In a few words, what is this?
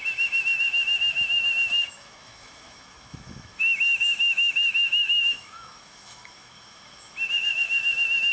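whistle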